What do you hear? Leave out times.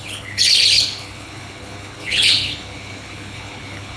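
Budgerigars calling.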